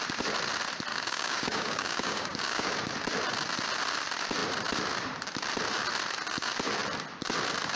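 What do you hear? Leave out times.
Fireworks firing in a dense, continuous barrage of crackling pops and bangs, loud throughout, with crackling comets bursting in showers of sparks.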